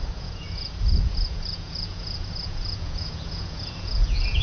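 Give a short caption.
Crickets chirping in a steady rapid pulse throughout.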